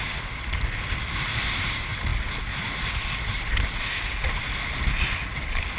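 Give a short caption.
Paddle strokes splashing and water rushing along the hull of an Epic V10 Sport surfski, with wind rumbling on the deck-mounted microphone.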